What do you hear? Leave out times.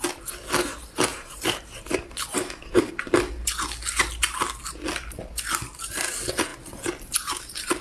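A ball of hard ice bitten and chewed, giving a dense run of sharp, irregular crunches and cracks.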